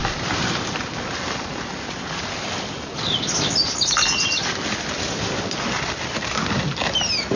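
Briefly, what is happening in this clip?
Outdoor ambience.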